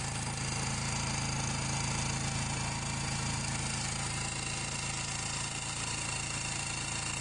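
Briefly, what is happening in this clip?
Yamaha SR250's air-cooled single-cylinder four-stroke engine idling steadily, freshly tuned and sounding a lot better.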